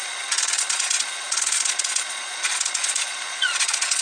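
Chalk scratching and tapping on a blackboard in about four short bursts of quick strokes, with a brief squeak near the end.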